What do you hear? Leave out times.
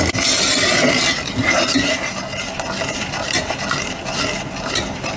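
Wooden spoon stirring sugar syrup around a small metal saucepan, scraping the bottom and sides, with a few light knocks against the pan.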